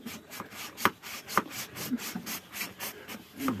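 A water buffalo's horn being sawn through: quick, rhythmic back-and-forth rasping strokes, about five a second.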